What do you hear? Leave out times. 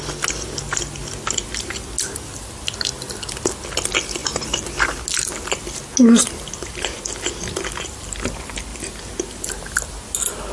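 Close-miked chewing of boiled pelmeni (Russian dumplings) with cheese sauce: soft, wet mouth sounds with many short sharp clicks and smacks.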